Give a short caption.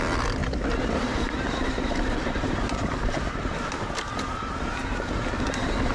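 Electric mountain bike ridden over a rough trail: a steady rumble of tyres and wind on the helmet camera's microphone, with frequent sharp rattles and clicks from the bike and a faint whine that rises and falls.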